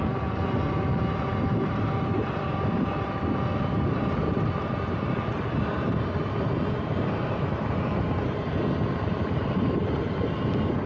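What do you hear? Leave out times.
Electric dirt bike's motor whining, its pitch gliding up and down with speed, over the rumble of tyres on grass and wind.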